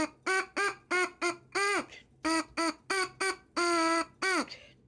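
A trumpet mouthpiece buzzed by the lips on its own, without the horn. It gives a quick string of short, loud, buzzy blats, about three a second, most bending up and back down in pitch, with one longer held note about four seconds in. It sounds like a duck.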